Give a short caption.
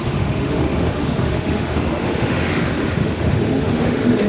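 Steady engine, wind and road noise of a scooter riding in traffic on a wet road.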